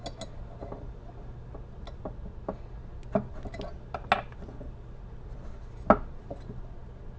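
Small steel revolver parts of a Rock Island M206 clicking and clinking against the frame as the hammer and lockwork are handled and fitted back together: a scatter of short, sharp metal clicks, the loudest near the middle and about six seconds in.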